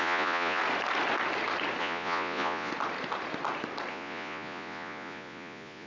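Audience applauding: a round of clapping that is strongest at first and dies away over the last couple of seconds.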